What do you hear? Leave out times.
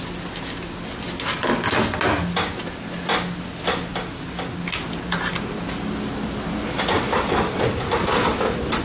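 Kapton tape being pulled off the roll and pressed down onto a PS4 Slim motherboard: irregular clicks and taps with short crackling bursts.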